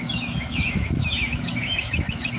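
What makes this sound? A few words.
bird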